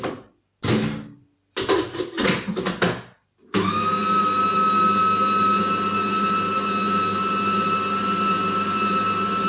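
Electric food processor switched on about three seconds in, mixing cake batter: its motor runs with a steady high whine.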